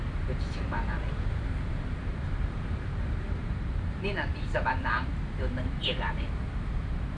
Legislative Yuan, Taiwan - Speech
Sitting in front of the Legislative Yuan and protesters Civic Forum, Sony PCM D50 + Soundman OKM II